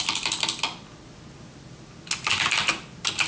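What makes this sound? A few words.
keyboard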